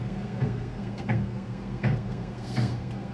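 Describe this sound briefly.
Steady low hum of construction machinery.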